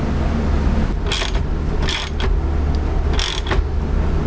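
Ratchet wrench clicking in three short runs about a second apart as its socket turns the terminal bolt on a heavy-cable DC circuit breaker, over a steady low hum.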